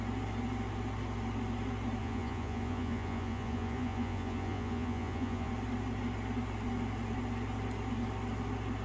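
Steady low mechanical hum of room background noise, with a faint steady whine above it and no change throughout.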